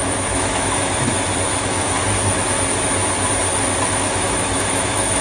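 Steady room noise: an even mechanical hum and hiss with a faint high-pitched whine.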